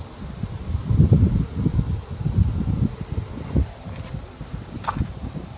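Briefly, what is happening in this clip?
Gusty wind buffeting the microphone: an irregular low rumble that swells and fades.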